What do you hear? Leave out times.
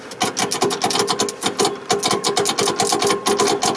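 A Zaporozhets's starter circuit clicking rapidly and irregularly as the starter is fed directly, without the engine cranking: the starter is not turning over.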